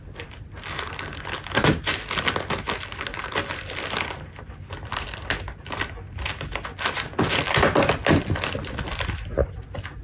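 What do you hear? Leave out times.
A Maine Coon cat pawing and scrabbling at papers and a crinkly white wrapper on a wooden table, crinkling and rustling in irregular bouts, with a few sharp clicks.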